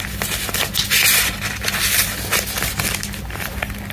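Paper sheets in a ring binder rustling and crinkling faintly as a hand handles the pages, with a louder rustle about a second in.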